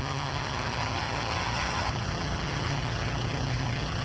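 Stage smoke jets hissing for about two seconds, then a deep, steady rumble with a fast flutter from the concert sound system, heavily overloaded on a phone microphone.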